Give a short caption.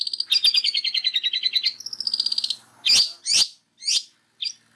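A small songbird singing loud, high, rapid trilled phrases that dip and rise, over and over, broken up by quick sharp single chip notes and a few short pauses.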